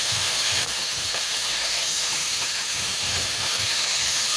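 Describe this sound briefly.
Steady sizzle and crackle of foli (featherback) fish pieces frying in hot mustard oil in an aluminium kadai, with scattered spatter pops.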